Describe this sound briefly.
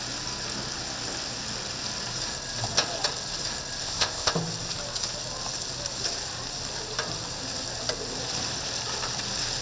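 Tteokgalbi, Korean minced short-rib patties, sizzling steadily as they fry, with occasional sharp clicks.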